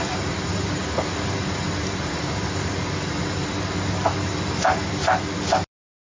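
Wooden spatula stirring coconut milk in a metal wok over a steady low hiss, with a couple of faint scrapes; near the end three sharp knocks about half a second apart, the spatula tapped against the pan, then the sound cuts off suddenly.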